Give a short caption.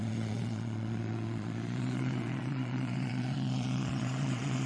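A 4x4's engine revving hard and held at high revs under load while it strains to pull a vehicle stuck in mud on a tow strap, its wheels spinning and throwing mud.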